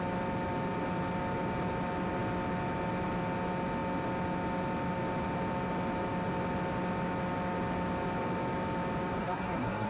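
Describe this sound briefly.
Brushless electric motor and propeller of a small FPV flying wing, heard from its onboard camera: a loud whine held at one steady pitch, mixed with the rush of air over the airframe.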